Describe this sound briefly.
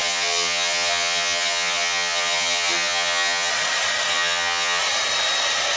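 Hand-held hair dryer running steadily, a constant rush of blown air with a thin steady whine on top.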